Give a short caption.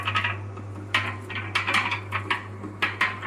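Electric cement mixer running, its drum turning with a steady low motor hum and a busy rattling and clicking from inside the drum.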